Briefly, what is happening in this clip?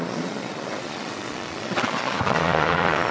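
Aerial firework shells bursting high overhead.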